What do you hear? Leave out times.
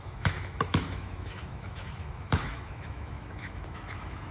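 Basketball bouncing on an asphalt court: about nine sharp, separate bounces at irregular spacing.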